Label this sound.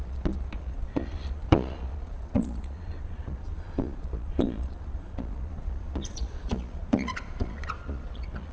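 squeegee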